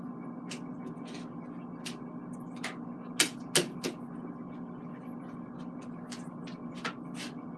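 Paper towels rustling and crinkling as raw salmon fillets are pressed and patted dry on a paper plate, with scattered light clicks and taps, two sharper ones a little under three and a half seconds in. A steady low hum runs underneath.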